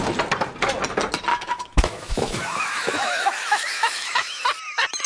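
A metal beer keg thrown by a catapult smashes into a barn wall with one loud crash about one and a half seconds in, then beer sprays and hisses out of the burst keg for about three seconds.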